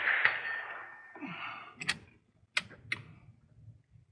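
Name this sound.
rifle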